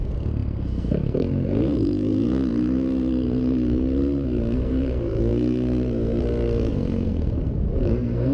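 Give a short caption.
Motocross dirt bike engine revving hard, its pitch rising and falling over and over as the throttle is worked around the track, heard from the rider's helmet.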